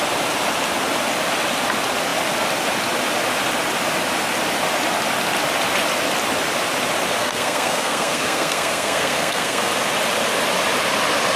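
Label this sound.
stream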